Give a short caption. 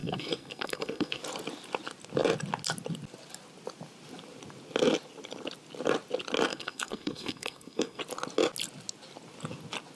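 Close-miked eating of a crunchy white dairy food from a plastic tub.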